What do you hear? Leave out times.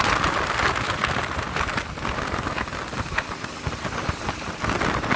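Honda Africa Twin motorcycle under way at road speed: wind rushing over the microphone and tyre noise, with the engine running steadily underneath.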